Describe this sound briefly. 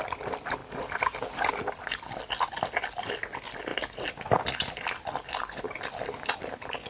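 Close-miked chewing of jelly cups: a steady stream of small wet clicks and smacks of mouth and jelly, with bites into firm gelatin jelly.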